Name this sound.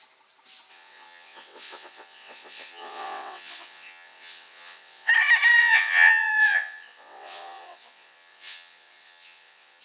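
rooster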